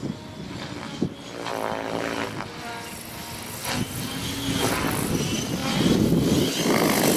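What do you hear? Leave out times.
T-Rex 700 radio-controlled helicopter in flight, its rotor and motor whine rising and falling in pitch as it manoeuvres.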